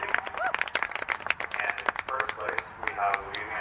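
Scattered clapping from a small audience, irregular hand claps throughout, with a few voices in the crowd.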